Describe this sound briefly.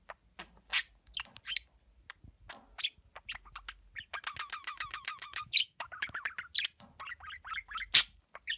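Male budgerigar warbling and chattering: a run of short chirps and clicks.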